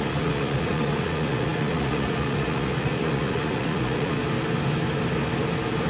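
HVAC equipment running steadily: an even mechanical hum with a low drone and air hiss.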